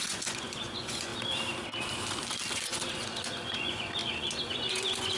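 A plastic candy bag crinkling and rustling in the hands, with scattered small crackles, while small birds chirp faintly in the background.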